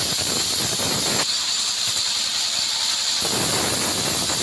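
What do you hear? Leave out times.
Vertical band sawmill with a steady high whine from the running blade, sawing a mahogany log.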